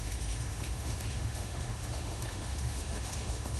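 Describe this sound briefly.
Hot khash broth being ladled from a simmering pot and poured into a ceramic bowl: a steady liquid pouring and trickling sound with many small splashes and clicks, over a low rumble.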